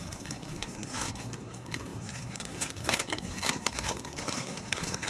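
Plastic packaging crinkling and rustling as it is handled, with a few louder crackles in the second half, over the steady hum of an air conditioner.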